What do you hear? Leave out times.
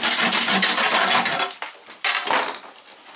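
Hand saw cutting through PVC pipe in fast, even back-and-forth strokes, with two short pauses.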